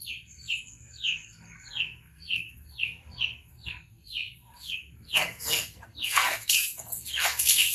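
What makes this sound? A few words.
water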